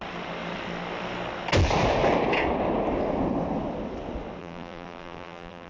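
A single .50 BMG rifle shot about one and a half seconds in, followed by a long rolling echo that fades away over several seconds. A steady background noise starts suddenly just before the shot.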